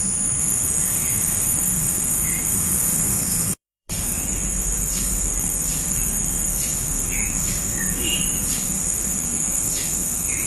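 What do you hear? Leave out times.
Steady, high-pitched drone of insects, with scattered short bird chirps.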